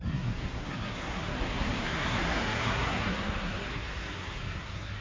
Sound effects > Vehicles
A bus passes by
Passing, bus-stop